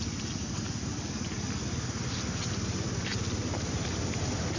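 Insects calling with a steady, high-pitched drone, over a low steady rumble and a couple of faint ticks.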